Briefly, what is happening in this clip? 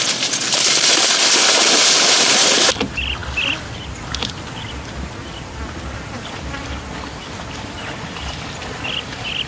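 Outdoor pond ambience: water buffalo wading through shallow muddy water, with a few splashes, and short high chirps here and there.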